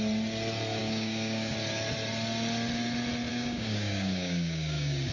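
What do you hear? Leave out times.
Off-road SUV engine held at high revs under load while its wheels spin in deep mud.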